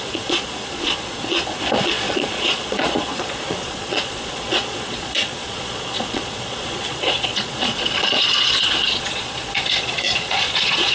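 A person chewing a mouthful of raw onion: faint, scattered crunches and clicks. Near the end come softer sipping sounds from a drink.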